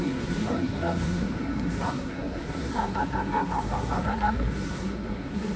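Samsung Galaxy A2 Core dialer keypad tones: about a dozen short two-tone DTMF beeps as digits are tapped in, irregular at first and then in a quick run. The phone has just been repaired after water damage. A sharp click comes near the end.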